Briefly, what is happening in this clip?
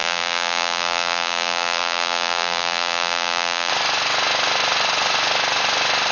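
A 1980 Yamaha XT500's 499 cc air-cooled single-cylinder four-stroke engine idling with a fast, steady thump, still on choke just after a cold start from two years' storage.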